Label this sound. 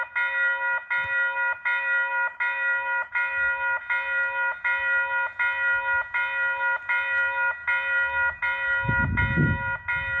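crossing bell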